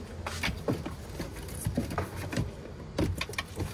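Scattered clicks and knocks from cargo-area cover and trim pieces being handled and shifted in the back of a 2019 Subaru Ascent. One sharper knock comes about three seconds in.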